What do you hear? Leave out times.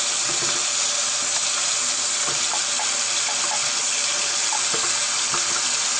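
Bathroom sink tap running steadily, the stream splashing over the plastic parts of a hang-on-back aquarium filter as they are rinsed and scrubbed with a brush. A few faint clicks sound through it.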